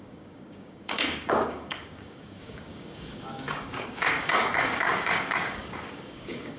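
Snooker cue tip striking the cue ball, then a sharp click about half a second later as the cue ball hits the black and pots it. A few seconds later comes a short burst of scattered clapping.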